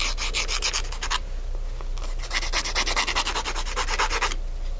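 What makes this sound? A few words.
nail file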